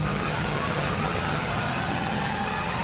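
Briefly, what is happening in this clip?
Wheel loader's diesel engine running under load as it works earth.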